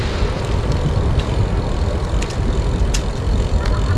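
Outdoor city ambience: a steady low rumble with scattered small clicks.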